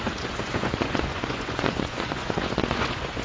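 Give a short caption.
Steady rain falling, a dense, even patter of drops striking a surface.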